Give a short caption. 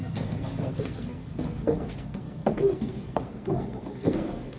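Indistinct talk of several people with footsteps and knocks on a hard floor as a group walks through a building.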